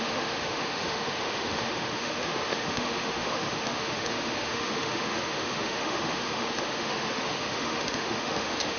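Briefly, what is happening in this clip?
Mountain stream running with a steady rush of water, and a few sharp clicks scattered through it.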